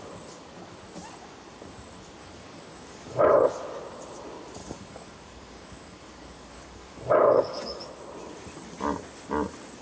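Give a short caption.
Greater kudu barking its alarm call.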